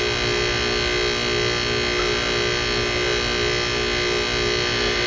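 An old dehumidifier compressor rigged as a vacuum pump runs with a steady electric buzzing hum. It is pulling a vacuum on a glass jar to suck engine oil up a hose out of a Honda lawnmower's engine.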